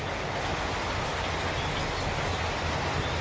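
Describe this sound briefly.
Steady rain, an even hiss, with a faint low rumble underneath.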